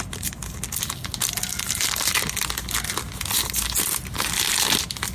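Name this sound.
card pack wrapper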